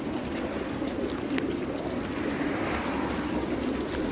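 Many racing pigeons cooing together in crowded transport crates, over a steady rushing hiss from the hose filling the drinking troughs. A small click about one and a half seconds in.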